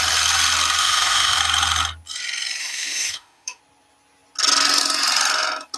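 Skew chisel cutting a spinning softwood spindle on a wood lathe: a hissing, scraping cut for about two seconds, a quieter stretch, a pause of about a second, then two more short cuts.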